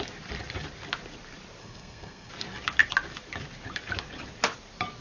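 A metal spoon stirring a thin bread sponge in a glass bowl: soft wet squishing, with a few scattered light clicks of the spoon against the glass.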